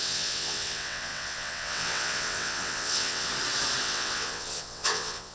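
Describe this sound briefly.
Food sizzling loudly on a hot griddle.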